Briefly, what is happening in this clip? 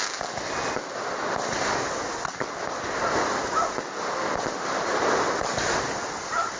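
Fireworks going off: a rapid string of bangs and crackling pops.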